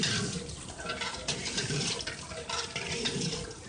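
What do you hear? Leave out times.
Liquid sloshing and churning in a large aluminium pot as a long metal ladle stirs it, with scattered light clicks.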